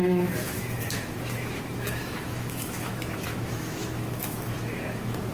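Mouth sounds of people eating sushi: quiet chewing with scattered faint clicks and smacks over a steady low hum. It opens with a short hummed "mmm" of enjoyment that falls slightly in pitch.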